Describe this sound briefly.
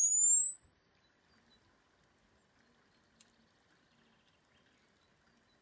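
Smartphone loudspeaker on its own playing a logarithmic sine sweep for a sound-level measurement.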